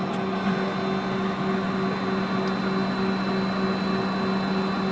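Steady hum and hiss on the flight deck of a McDonnell Douglas KC-10A Extender on the ground, several constant tones over an even rush of noise.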